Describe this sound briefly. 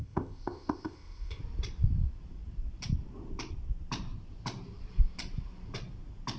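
Mallet tapping a ceramic floor tile down into its bed of tile adhesive.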